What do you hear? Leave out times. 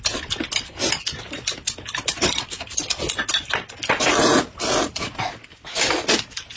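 People eating noisily: a steady run of short chewing and slurping mouth sounds.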